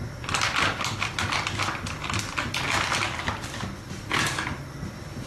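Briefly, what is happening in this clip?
Kitchen handling sounds: irregular clicks and knocks of bowls and utensils on a stone counter, with several bursts of crinkling from a plastic food packet.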